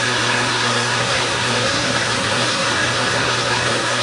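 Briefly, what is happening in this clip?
Metal lathe running steadily, its motor and gears giving a constant hum and whine while it turns down an aluminium handle.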